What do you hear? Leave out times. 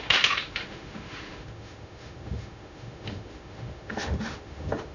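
Stone and mud work on a wall.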